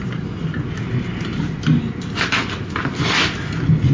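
A few light metal clinks about two seconds in, then a brief scrape, as a large steel C-clamp is handled and set against a leaf-spring pack.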